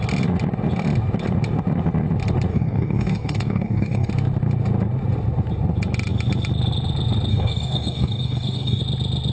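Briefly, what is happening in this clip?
ATV engine running steadily under way on a bumpy dirt trail, with rattling from the machine over the bumps.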